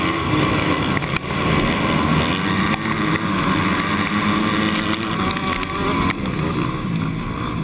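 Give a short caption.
Motocross bikes launching from the starting gate and racing, heard from a camera on one of the bikes. Its own engine dominates at full throttle, the note rising and falling as the rider shifts.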